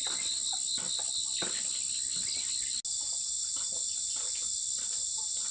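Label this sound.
insects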